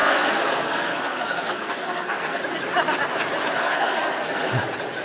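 Large audience laughing, loudest at the start and slowly dying away.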